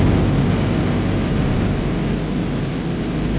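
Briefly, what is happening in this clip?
Steady deep rumble with a hiss over it: a sound-design ambience for a space scene.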